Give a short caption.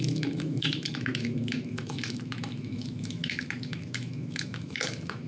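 Soaked bar of white Lervia milk soap squeezed and kneaded in lathered hands: wet squelching with dense, irregular crackling and popping of the soft, waterlogged soap and lather.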